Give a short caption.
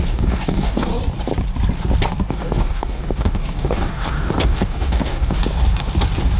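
Footsteps of people walking across grass and dirt, with irregular knocks as a cedar wall frame is carried, over a steady low rumble of wind buffeting the microphone.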